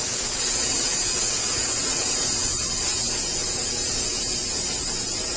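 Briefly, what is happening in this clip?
A man's long hissed exhale in a breathing exercise.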